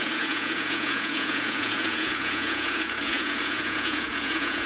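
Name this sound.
coffee grinder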